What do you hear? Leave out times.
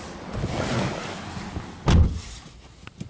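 Someone getting into the driver's seat of a parked Subaru Legacy B4 with the engine off: a couple of sharp door-handle clicks, the door swinging open.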